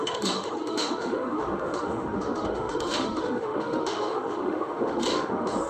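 Marker pen writing on a whiteboard: short scratchy strokes at irregular intervals, about ten of them, over faint steady room noise.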